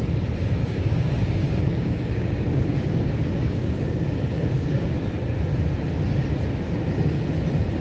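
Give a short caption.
Train of empty freight wagons rolling past with a dense rumble and the clatter of wheels over the rails.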